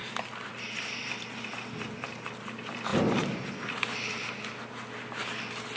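A cloth rag rubbing and wiping over the metal saw head of a pole saw attachment in several short scrubbing strokes, with a dull bump about three seconds in.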